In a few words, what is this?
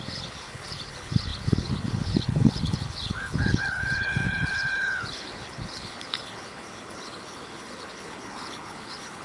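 wind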